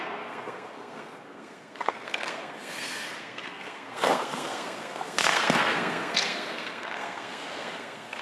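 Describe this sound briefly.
Hockey goalie skates scraping and carving the ice in repeated bursts during crease movement, several of them starting with a thud as the goalie's leg pads drop onto the ice.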